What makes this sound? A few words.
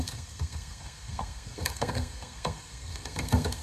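handling noise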